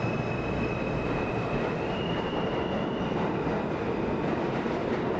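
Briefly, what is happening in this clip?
New York City subway R train of R160 cars pulling out of an underground station.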